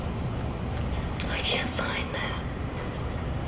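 A brief breathy, whispered human sound about a second in, over a low steady hum.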